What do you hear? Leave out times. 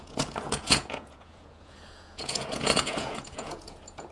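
Short section of metal model-tank track links clicking and clinking as it is handled and fitted onto the drive sprocket.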